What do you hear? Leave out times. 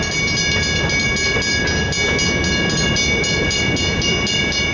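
Two Western Cullen Hayes mechanical crossing bells ringing with rapid, even strikes over the low rumble of freight cars rolling across the crossing.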